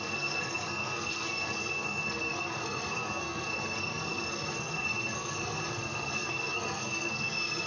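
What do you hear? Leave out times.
Laser engraving machine raster-engraving a picture into an MDF sheet, its head sweeping rapidly back and forth. A steady mechanical running noise with a high, unbroken whine.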